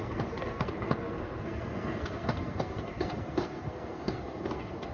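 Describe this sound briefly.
Diesel-hauled passenger train running by, its wheels clicking over the rail joints above a low engine rumble.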